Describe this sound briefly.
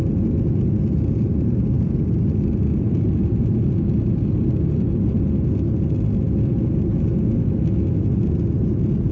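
Steady, loud cabin noise inside a flydubai Boeing 737 climbing after takeoff: engine and airflow rumble, heaviest in the low range, with a thin steady tone running through it.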